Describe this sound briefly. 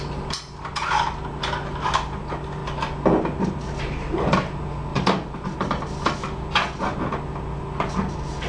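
Irregular plastic clicks and knocks as a toy pistol is handled and hung on a peg of a clear acrylic gun-lock panel, over a steady low electrical hum.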